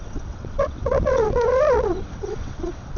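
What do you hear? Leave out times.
Low rumbling noise with indistinct voices.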